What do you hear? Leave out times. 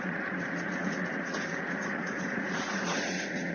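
Masking paper and tape being peeled off freshly painted bodywork and crumpled.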